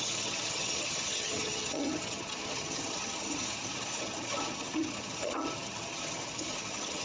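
Scrambled eggs sizzling in a nonstick frying pan as a silicone spatula stirs them, with a few short scrapes of the spatula against the pan.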